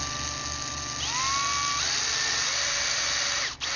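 Makita cordless drill whining as it bores into a gloss-black plastic motorcycle fairing. The motor speeds up in two steps, about one and two seconds in, then cuts out briefly near the end and starts again.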